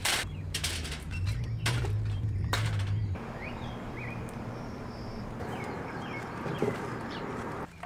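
Sharp knocks and clatter of camping gear being handled over a low hum, then an even outdoor hiss with several short rising bird chirps; a few more sharp knocks near the end.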